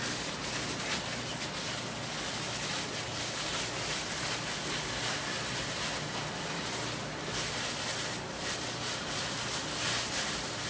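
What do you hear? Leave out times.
Thin plastic bag crinkling and rustling as a marinated whole young chicken is worked out of it into a ceramic baking dish.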